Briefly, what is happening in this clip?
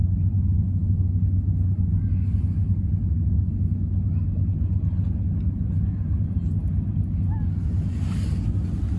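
A domestic cat purring steadily while being stroked: a continuous low rumble that holds level throughout.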